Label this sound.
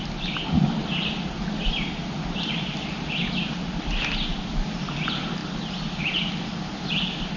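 bird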